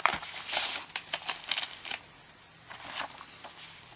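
A clear plastic multi-disc DVD case handled: a quick series of plastic clicks and rattles in the first couple of seconds, then paper rustling about three seconds in as the insert booklet is opened.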